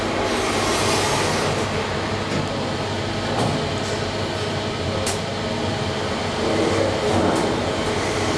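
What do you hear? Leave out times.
2012 SMW traction elevator car travelling in its shaft: a steady rumbling ride noise with a low hum and a few light clicks.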